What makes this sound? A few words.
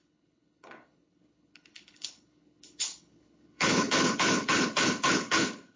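blank pistol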